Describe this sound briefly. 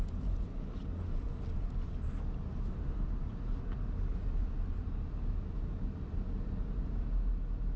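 Dodge Ram pickup driving slowly and turning, heard from inside the cab: a steady low engine and road rumble with a few faint clicks.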